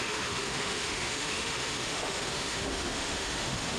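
Steady hiss of steam from a steam locomotive standing with its train, with a few faint clicks.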